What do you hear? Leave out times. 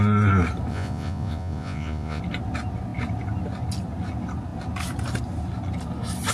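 A man chewing a mouthful of fried chicken.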